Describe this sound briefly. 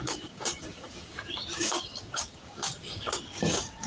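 Close-up eating sounds of a man eating rice and curry by hand: irregular wet chewing and lip-smacking clicks, with fingers squishing and mixing rice on a steel plate.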